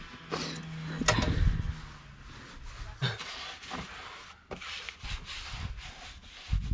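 Paintbrush on a long handle rubbing paint onto the cabin's wooden cladding in a series of uneven strokes.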